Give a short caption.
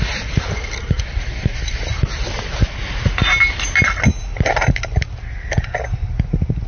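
Small metal lid of a titanium alcohol stove clinking against the stove as it is picked up and set on the burner to snuff the flame.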